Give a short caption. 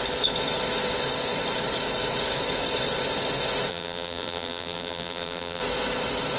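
A lathe spindle spins up with a rising whine and runs steadily while a CBN insert turns a tungsten carbide end-mill shank.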